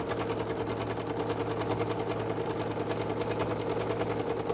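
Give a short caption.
Domestic sewing machine running fast and steadily, its needle stitching through fabric in a rapid even rattle.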